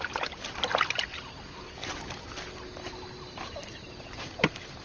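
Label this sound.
water splash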